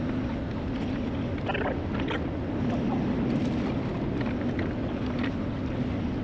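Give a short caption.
Volvo excavator's diesel engine running steadily, with a few short knocks and clanks from the machine at work.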